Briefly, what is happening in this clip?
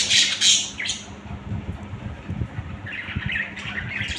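A caged flock of budgerigars chirping and chattering, coming in bursts of rapid calls with short lulls between them.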